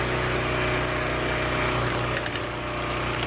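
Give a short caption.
Small gas engine of a hydraulic log splitter with a 28 gpm pump running steadily while the wedge splits log chunks, the wood cracking and splintering, with an occasional sharp crack.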